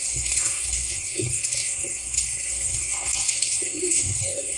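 Ghee sizzling under a paratha frying in a flat pan: a steady hiss with scattered crackling pops. It cuts off suddenly just before the end.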